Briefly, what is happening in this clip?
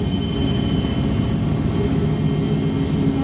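Cabin noise of a VMZ-5298.01 trolleybus in motion: a steady low hum from the electric drive over road and tyre noise, with faint high whines that come and go.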